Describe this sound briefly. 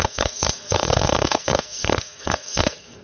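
MIG welder arc crackling and spitting irregularly as a single-pass seam weld is run along a sheet-metal box edge.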